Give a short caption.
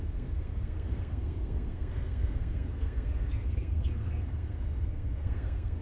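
Double-stacked container freight train rolling slowly past, a steady low rumble of wagons on the rails.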